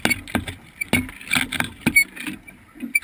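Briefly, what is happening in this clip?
Underwater sound through a GoPro housing: a scuba diver breathing, with hissing inhales from the regulator alternating with the rush of exhaled bubbles.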